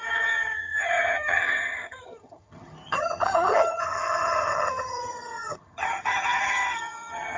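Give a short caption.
Roosters crowing.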